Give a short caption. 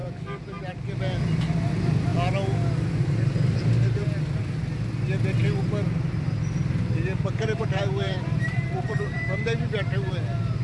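Motorcycle engine running steadily at low speed through busy street traffic, with people's voices around it and a couple of short horn toots.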